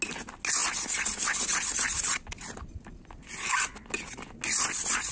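Metal spatula scraping and stirring a thick milk-and-paneer mixture around a metal kadhai in repeated strokes, with a short lull midway. The constant scraping keeps the thickening kalakand from sticking to the pan and changing colour.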